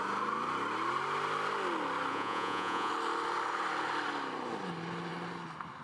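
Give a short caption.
2010 Camaro SS's 6.2-litre V8 revving at about half throttle in a burnout, the rear tyres spinning and squealing on the asphalt.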